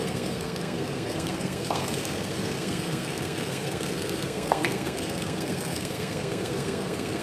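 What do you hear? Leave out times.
Semolina batter sizzling gently in a nonstick frying pan over a low gas flame.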